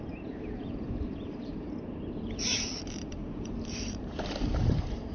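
Spinning fishing reel being cranked to retrieve line, its gears whirring in a few short spells, over a steady low rumble of wind on the microphone.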